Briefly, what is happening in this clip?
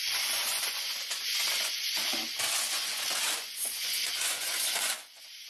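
Steel chain rattling and clinking as it is picked up and handled, with rubbing and rustling.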